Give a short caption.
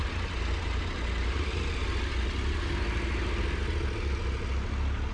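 Large adventure motorcycle underway, its engine running under heavy wind rumble on the microphone.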